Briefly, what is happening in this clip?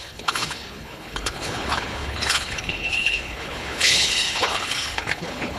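Ceramic plates and saucers clinking and knocking together as they are picked up and handled.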